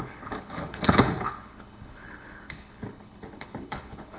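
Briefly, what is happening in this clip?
A large cardboard shipping box being handled and opened with a utility knife: a few separate scrapes and thumps.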